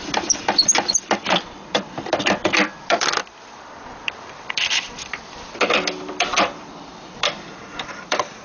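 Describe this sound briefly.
Irregular clicks and knocks from handling a vintage HMV Model 102 portable gramophone's case, lid pocket and fittings.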